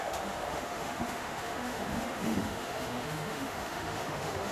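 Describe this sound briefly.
Hall ambience: a steady running hum typical of a model train on its layout, under a low murmur of distant voices.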